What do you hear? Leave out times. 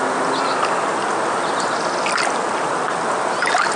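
Small sea waves washing steadily against shore rocks, with short splashes.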